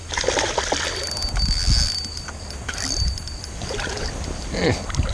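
Wind rumbling on the microphone as a hooked fish is played in, then a few short splashes near the end as the fish thrashes at the surface by the bank.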